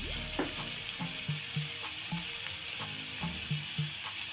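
Chopped onion, tomato and capsicum sizzling in hot oil in a non-stick kadai: a steady frying hiss.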